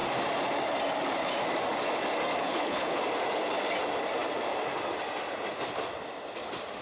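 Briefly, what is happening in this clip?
Electric commuter train passing close by.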